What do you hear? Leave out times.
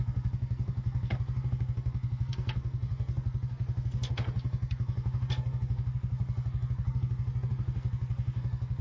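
Honda Rancher ATV engine idling steadily, with light metal clicks as the front snow plow blade and its mount are worked by hand.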